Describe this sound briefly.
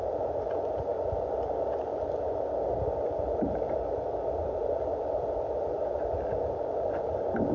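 Steady background noise with a low rumble, and a few light plastic clicks and knocks from the taillight assembly and its bulb sockets being handled.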